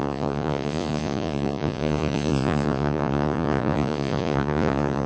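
Wind buffeting a microphone held out of the window of a moving electric multiple-unit local train, over the steady rumble of the train running on the track.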